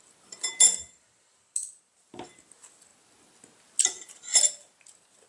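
Chopsticks clinking against ceramic bowls during a meal: several sharp clinks, each with a brief ring, the loudest about a second in and twice around four seconds in.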